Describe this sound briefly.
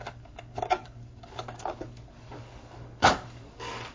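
Hands opening a Panini Spectra football card box and handling its wrapped card packs.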